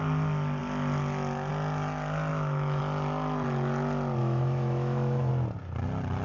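Lifted Jeep mud bogger's engine held at high, steady revs as it churns through the mud, the note wavering only slightly. Near the end the revs fall away as the throttle comes off, leaving a lower, rougher engine note.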